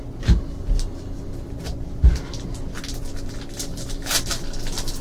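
Hands handling trading cards and a card pack wrapper: light crinkling and clicking, denser in the second half, with two soft thumps early on.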